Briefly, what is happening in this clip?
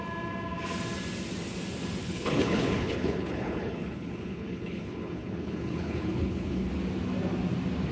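Berlin U-Bahn train at the platform: a steady warning tone sounds while the doors are open.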